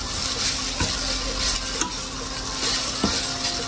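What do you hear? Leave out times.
Shredded potatoes sizzling in a nonstick frying pan as a wooden spatula stirs and scrapes them, with irregular light knocks of the spatula against the pan.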